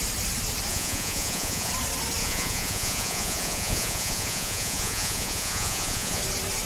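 Steady hissing background noise with faint, scattered voices.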